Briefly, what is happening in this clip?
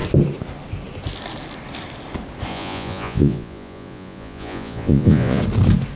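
Handling noise from a pair of Adidas Ace 16+ Purecontrol laceless football boots being turned over by hand on a tabletop: a few soft knocks and bumps.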